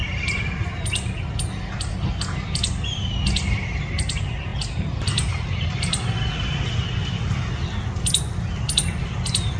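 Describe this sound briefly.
A squirrel giving rapid, sharp high-pitched chip calls in irregular runs.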